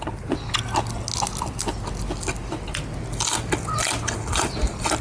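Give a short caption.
Close-up chewing of raw green vegetables.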